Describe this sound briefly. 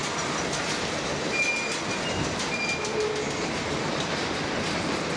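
Rail-pickup train of flatcars with steel rail racks rolling slowly along the track, with a steady rumble and clatter of wheels and steel.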